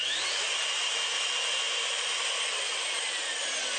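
Fein KBM 50 Auto magnetic core drill motor switched on and running free, its whine rising quickly to a steady high pitch. About two and a half seconds in, as the machine is tilted sideways, a falling whine sets in: the acceleration sensor has cut the power and the motor is winding down.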